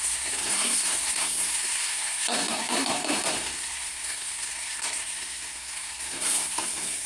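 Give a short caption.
Noodles sizzling as they are stir-fried in a metal pan on a gas stove, with a spatula scraping and tapping against the pan throughout.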